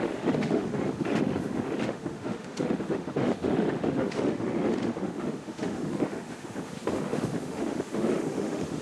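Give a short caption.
Wind buffeting the microphone.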